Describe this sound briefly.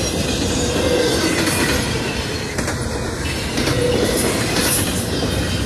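Double-stack intermodal freight cars rolling past a grade crossing: a loud, steady rumble of steel wheels on rail with irregular clacks as the wheels pass over joints, and a wavering wheel squeal now and then.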